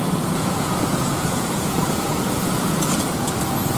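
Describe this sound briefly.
Steady road traffic of cars and motorcycles driving past.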